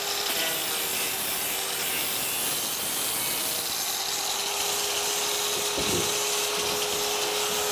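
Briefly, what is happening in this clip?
Electric angle grinder running against steel, grinding and polishing the welded tool sculpture's tail to a shine.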